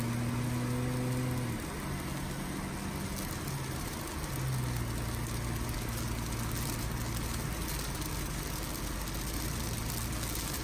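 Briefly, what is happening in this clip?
Heavy rain on a moving car and its tyres on the wet road, heard from inside the cabin as a steady loud hiss.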